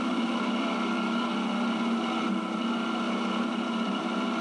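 A boat motor running steadily at speed as a flat-bottomed boat pushes across open water: an even, unbroken drone.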